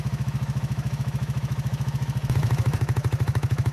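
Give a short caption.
Honda TRX 500 FPA Foreman ATV's single-cylinder engine idling steadily.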